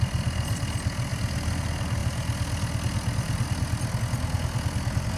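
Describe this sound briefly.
Vintage Hanomag tractor engine running steadily under load while pulling a trailed plough.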